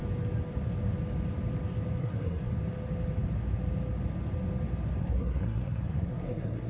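Steady cabin noise inside an Airbus A321 in flight: a low, even rush of airflow and engine noise with a steady hum running through it.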